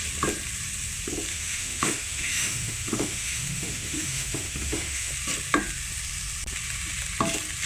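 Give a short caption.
Chopped vegetables and shredded chicken sizzling in a stainless steel pot while being stirred with a spatula, with irregular scrapes and knocks of the spatula against the pot's side and base.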